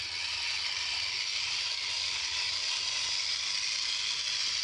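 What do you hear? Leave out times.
Electric motor and gear train of a homemade 1/10-scale RC crawler whining steadily as it crawls over rough ground, the pitch wavering with the throttle.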